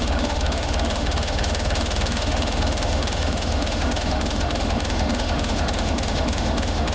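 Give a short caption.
Six-cylinder locomotive diesel engine running with its exhaust manifold removed, each cylinder's exhaust port firing straight into the open air in a loud, rapid, even chuffing.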